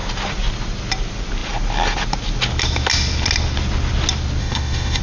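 Gloved hands wiping a plastic oil filter housing with a paper shop towel, with a few sharp clicks and knocks as the part is handled, the loudest about three seconds in.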